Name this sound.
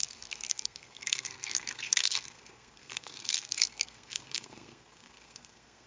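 cat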